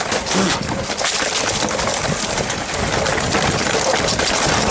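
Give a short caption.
Mountain bike rolling fast down a rough trail: tyres on dirt and loose stones, with a dense, irregular clatter of knocks from the bike.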